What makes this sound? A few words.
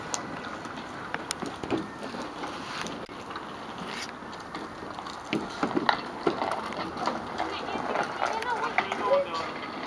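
voices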